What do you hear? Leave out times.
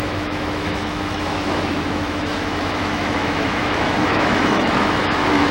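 Demolition excavator's grab tearing into a building.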